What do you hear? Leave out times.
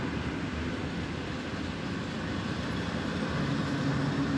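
Freight train of sliding-tarpaulin wagons rolling past as it pulls out of a station, with a heavy steady rumble and wheels clicking over the rail joints.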